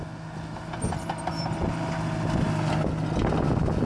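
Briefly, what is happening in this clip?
Caterpillar D5M XL crawler dozer's diesel engine running steadily as the machine drives and turns, with irregular clanks from its steel tracks.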